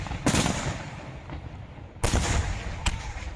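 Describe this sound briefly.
Aerial firework shells bursting one after another in an irregular barrage of sharp bangs, each trailing off in a low echo.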